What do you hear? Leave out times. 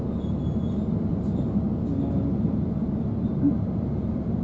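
Interior sound of a KiHa 40 diesel railcar under way: a steady low rumble of wheels and engine.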